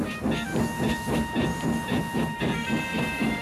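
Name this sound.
steam locomotive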